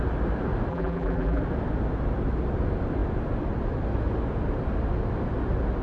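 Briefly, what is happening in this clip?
Steady low rumble of city traffic, an even noise with no separate events standing out.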